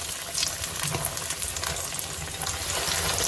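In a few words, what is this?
frying food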